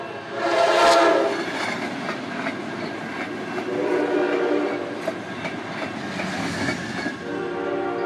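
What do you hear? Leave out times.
Grade-crossing warning bells ringing steadily as the gates lower.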